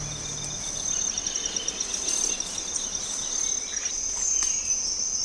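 Forest insects trilling, a steady high-pitched shrill with a fast pulsing texture. A low hum stops about half a second in, and near the end a second high tone begins to slide slowly downward.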